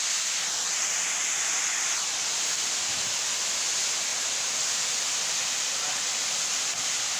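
A burst underground water pipe shooting a high jet of water into the air: a steady, loud rushing hiss of the jet and its spray that does not let up.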